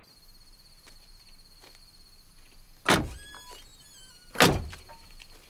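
Two vehicle doors slamming shut, about a second and a half apart, each a heavy thud.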